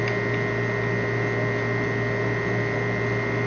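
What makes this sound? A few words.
lock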